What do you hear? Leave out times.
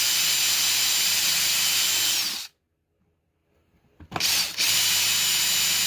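Power drill boring into the wooden side of a drawer box with a 3/8-inch Forstner bit, running at a steady whine.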